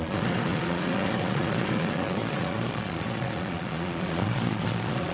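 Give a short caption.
Doosan DX350LC-7 35-tonne crawler excavator working, its diesel engine running steadily with a held whine.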